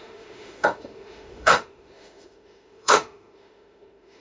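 A hammer striking a wooden block held on top of a cylinder liner in a Detroit Diesel 6V92 two-stroke block. There are three sharp knocks: a lighter one, then two hard ones about a second and a half apart, tapping the tight-fitting liner down to seat it in the bore.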